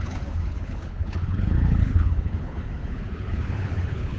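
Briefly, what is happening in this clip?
City street traffic.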